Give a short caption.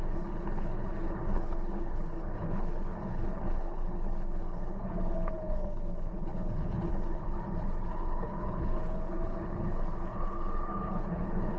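A car driving along a road: a steady engine and road rumble.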